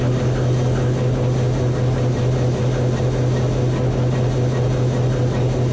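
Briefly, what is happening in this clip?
A TEM2UM shunting locomotive's diesel engine running steadily under load, a loud, even drone with a strong low hum, heard from inside the locomotive's radiator cooling chamber.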